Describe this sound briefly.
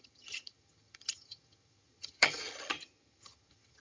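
Glossy slime being squeezed and stretched by hand: scattered small sticky clicks and crackles.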